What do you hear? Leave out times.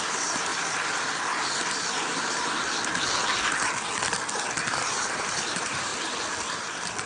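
HO-gauge model train camera car rolling along the track close to the microphone: a steady rushing noise of small metal wheels on the rails.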